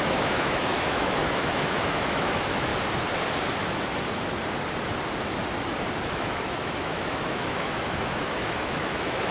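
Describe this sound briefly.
Heavy ocean surf breaking and washing over rocks.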